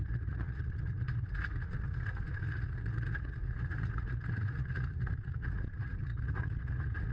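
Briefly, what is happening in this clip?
Rally car's engine running hard at speed, heard from inside the cabin, with road and tyre noise and scattered knocks from the car being driven over rough surfaces.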